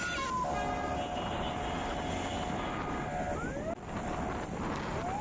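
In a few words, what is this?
siren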